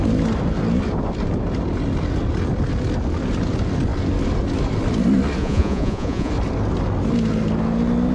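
Dirt bike engine running under throttle while riding, the revs changing, with a rise in revs near the end.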